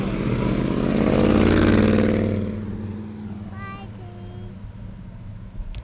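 A car's engine accelerating hard past, growing loud to a peak about two seconds in, then fading to a lower drone as the car pulls away.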